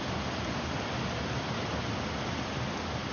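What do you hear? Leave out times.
Heavy rain pouring down steadily: a dense, even hiss of downpour with no thunder.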